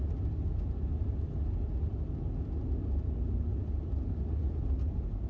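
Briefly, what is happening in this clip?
Steady low rumble inside the cabin of a 2001 Suzuki Swift with a 1.3-litre four-cylinder, cruising at an even speed: engine and tyre noise on a slushy, snow-covered road.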